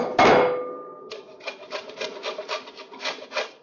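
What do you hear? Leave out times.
Orange peel being grated on a metal box grater.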